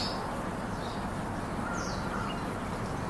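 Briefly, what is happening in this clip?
Birds calling.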